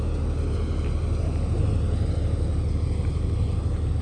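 Mahindra tractor's diesel engine driving a Vishwakarma thresher, both running steadily under load while threshing fenugreek: a continuous low drone with an even rushing noise over it. The machine is running smoothly.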